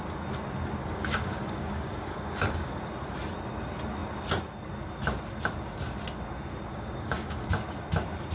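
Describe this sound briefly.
Knife chopping food on a cutting board: irregular sharp knocks, some spaced out and some in quick runs of a few strokes.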